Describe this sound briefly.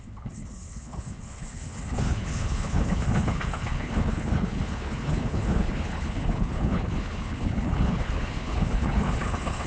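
An NJ Transit train of Bombardier MultiLevel coaches, pushed by an ALP-46 electric locomotive, passing through the station without stopping. The rumble of its wheels on the rails.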